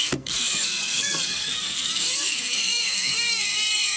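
Fishing reel being cranked at a steady pace, its gears giving a continuous wavering whine that rises and falls about twice a second, over a steady hiss.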